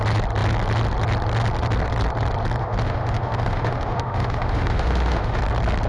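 Steady rush of wind and road noise on a racing bike's onboard camera at about 40 km/h, the tyres running over brick pavement.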